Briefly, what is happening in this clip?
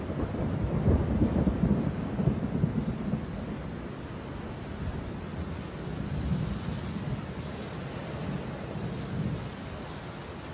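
Steady rain with rolling thunder.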